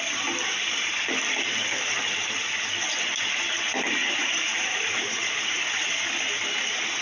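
Samosas deep-frying in hot oil: a steady sizzle of bubbling oil, with two light knocks of a slotted steel spoon against the pan, one about a second in and one about three and a half seconds in.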